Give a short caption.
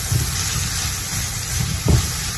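Chicken sausage pieces and chopped green chillies and capsicum sizzling as they stir-fry on high heat in a nonstick pan, moved about by a silicone spatula that knocks against the pan a few times.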